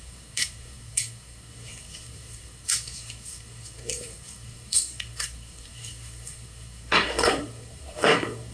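Clear slime being peeled out of a plastic mold: scattered sharp sticky clicks and pops, then two louder, longer crackling pulls about three quarters of the way through as the slime comes free.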